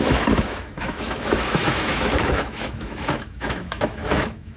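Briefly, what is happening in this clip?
Paper shopping bag and tissue paper rustling and crinkling as a garment is unwrapped by hand.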